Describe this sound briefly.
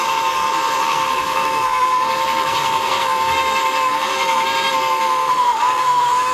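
Electric motor and gearbox of an AEG 36-volt (twin 18 V battery) post hole borer running under load as the auger bores into soil, a steady whine.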